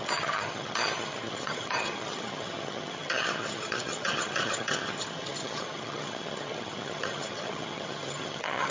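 Steel plier halves clinking and tapping against each other and the bench while being rubbed with a rag: a scattering of sharp metallic clicks, some ringing briefly.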